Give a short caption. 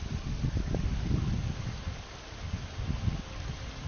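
Wind gusting over the microphone in uneven surges, over a small stream trickling down the rocks.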